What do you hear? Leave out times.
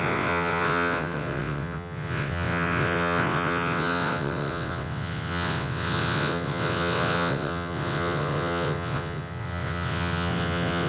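Demolition derby cars' engines revving hard again and again.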